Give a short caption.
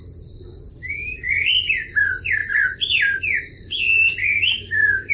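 Songbirds singing in short phrases that rise and fall, with brief pauses between them, over a steady high-pitched trill of insects.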